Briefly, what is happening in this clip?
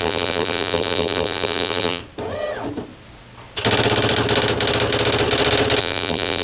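IBM Wheelwriter 6 daisy-wheel typewriter printing lines of text under computer control, with long runs of rapid, machine-gun-fast character strikes.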